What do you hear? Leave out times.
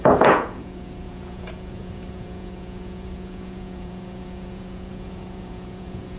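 Steady low electrical hum under small handling sounds from wire and round-nose pliers.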